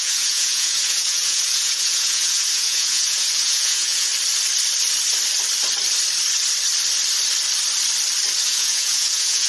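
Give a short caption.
Breakfast steaks searing in hot oil and butter in a skillet, a steady sizzle.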